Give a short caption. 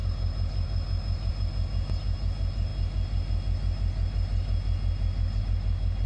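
ALCO diesel locomotive engine running loud and close.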